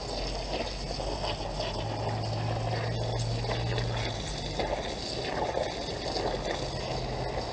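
Water from a garden hose pouring steadily onto muddy soil and pooling, a continuous trickling splash.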